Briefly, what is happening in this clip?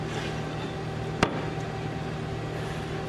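Hyd-Mech S-23A horizontal band saw running at idle between cuts, a steady machine hum. A few light metallic clicks and knocks come over it now and then.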